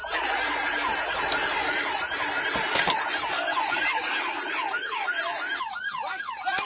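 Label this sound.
siren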